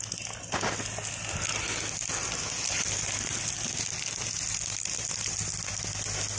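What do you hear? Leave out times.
Egg paniyarams frying in oil in a cast-iron paniyaram pan over a wood fire.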